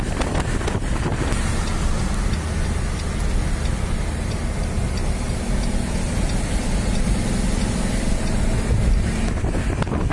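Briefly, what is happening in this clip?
Steady road and engine rumble from inside a moving car, with wind buffeting the microphone.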